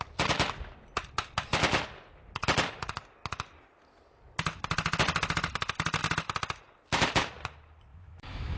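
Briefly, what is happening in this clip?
Machine-gun fire in rapid bursts.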